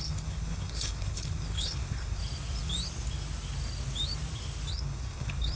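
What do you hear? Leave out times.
Yellow-vented bulbul nestlings begging at the nest.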